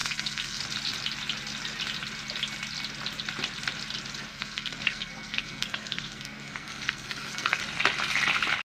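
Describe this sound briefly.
Food frying in hot oil in a metal pan over a wood fire.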